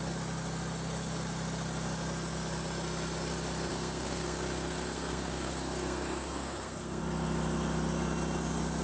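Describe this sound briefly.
Gas engine of a portable band sawmill running steadily as the blade saws through an eastern white cedar log.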